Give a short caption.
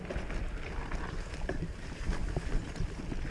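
Wind buffeting the microphone of a handlebar-mounted camera on a moving mountain bike, with the bike rattling and clattering over the bumps and stones of a dirt singletrack.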